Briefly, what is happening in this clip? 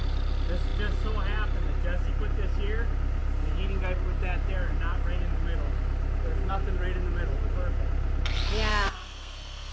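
Heavy equipment engine running steadily with a low drone.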